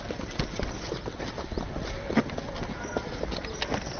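Footsteps of a group of people walking briskly over grass and earth: irregular steps and scuffs close to the microphone, with indistinct voices in the background.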